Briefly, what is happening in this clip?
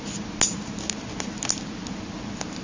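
Zen Magnets, small neodymium sphere magnets, clicking as they snap together while a layer is laid onto a magnet-ball shape.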